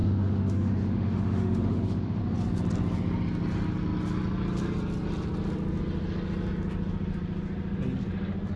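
Propeller airplane flying overhead, its engine a steady drone.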